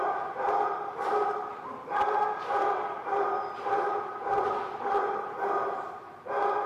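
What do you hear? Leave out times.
Dog play barking.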